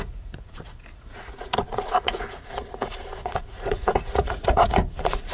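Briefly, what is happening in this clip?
Plastic rear seat pedestal trim cover being pressed and snapped into place over a truck's seat mount: a run of clicks and light plastic scrapes.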